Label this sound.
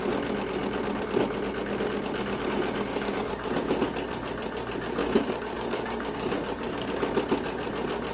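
sewing machine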